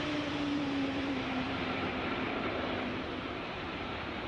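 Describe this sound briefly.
Boeing 737-600 on landing approach with its landing gear down, its CFM56 turbofan engines flying past: a steady rushing engine noise.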